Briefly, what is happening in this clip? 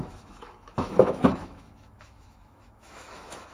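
Plastic garbage bags rustling and being shoved around in a dumpster, with several dull thumps.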